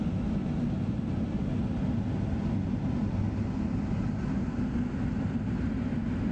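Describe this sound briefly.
Drilling rig machinery running: a loud, steady, low mechanical drone that does not let up.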